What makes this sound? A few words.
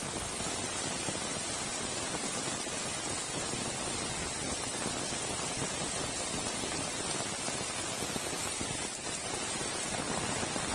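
rain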